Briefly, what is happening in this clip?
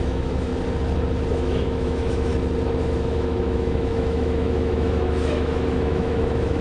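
Orion VII (07.501) low-floor hybrid transit bus running: a loud, steady drone with a constant low hum, and faint whines that rise and fall in pitch as the bus speeds up and slows, with a few short clicks and knocks.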